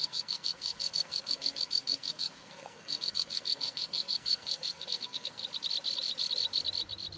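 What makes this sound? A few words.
animal call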